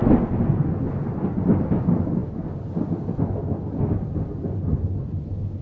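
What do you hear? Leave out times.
Thunder: a low rumble.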